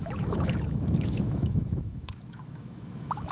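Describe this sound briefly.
Water sloshing and splashing close to the microphone, in irregular surges with scattered small clicks and knocks.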